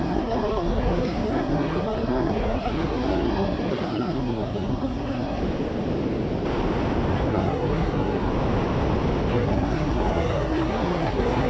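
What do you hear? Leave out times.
Ocean surf washing in over a rocky reef ledge, steady throughout, with wind noise on the microphone.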